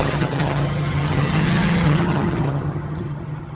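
A truck engine revs and then fades away.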